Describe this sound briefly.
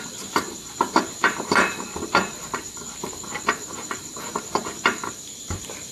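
Small hardware being handled on an amplifier's aluminium heatsink.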